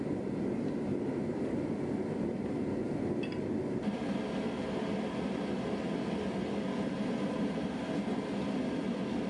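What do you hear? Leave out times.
Steel tooling and tongs clinking and knocking as they are set under the die of a forging press, over a steady roar of shop machinery.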